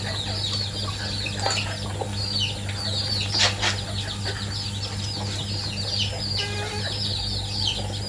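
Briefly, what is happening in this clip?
Domestic chicks peeping constantly in short, falling high chirps.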